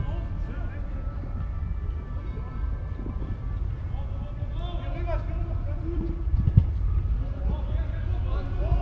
Mitte, Berlin, Germany - Berlin Mitte Fussballtraining
Fußball-training in Berlin Mitte.